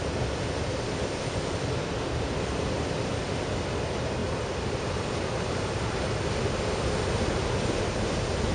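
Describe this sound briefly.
Steady rushing of harbour water churned by a car ferry's propellers as it manoeuvres alongside its berth.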